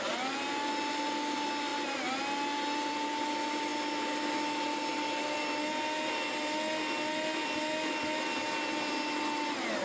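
12-volt handheld car vacuum's motor and fan running as a blower, powered straight from a computer power supply: a steady high whine that dips briefly in pitch twice near the start, then winds down near the end.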